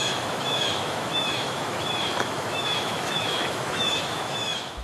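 Outdoor ambience: a bird repeating a short, high, slightly falling chirp about every two-thirds of a second over a steady hiss. The calls stop near the end.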